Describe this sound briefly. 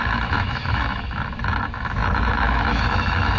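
Steady din of a large indoor sports hall between volleyball rallies: a low rumble under a haze of distant voices and small knocks, echoing in the hall.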